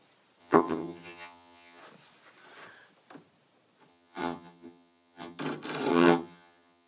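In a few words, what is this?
handsaw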